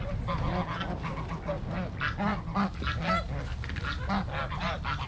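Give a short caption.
A flock of domestic geese and ducks calling.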